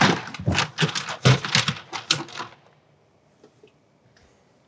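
Plastic retaining clips of a Tesla Model Y's scuttle panel tray snapping loose in a quick run of clicks and pops as the tray is pulled up along its edges, for about two and a half seconds.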